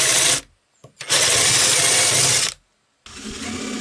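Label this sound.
power drill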